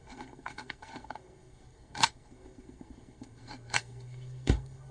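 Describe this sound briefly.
Rustling and crinkling of a paper die-cut ornament and cotton wool being handled at a worktable.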